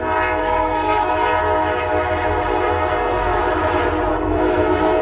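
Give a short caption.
Diesel locomotive air horn blowing: a short blast.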